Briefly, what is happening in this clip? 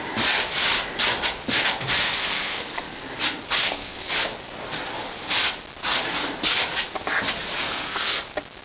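Irregular short rustling and rubbing noises, a dozen or so, over a steady hiss.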